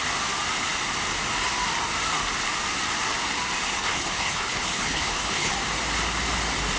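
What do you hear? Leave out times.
Fountain water jets splashing steadily into the basin as a continuous rushing hiss.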